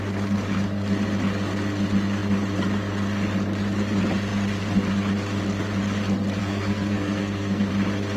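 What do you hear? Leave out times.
Electric drum carder's motor running steadily, a constant low hum, while wool is fed onto the drum.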